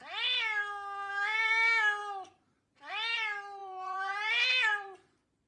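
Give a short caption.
A cat meowing over and over while a hand pets its head.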